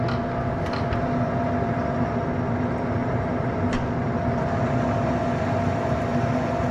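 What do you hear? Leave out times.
Turret lathe running steadily with a low hum and a held tone.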